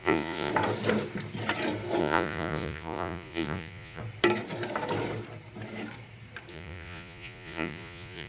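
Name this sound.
stirring pot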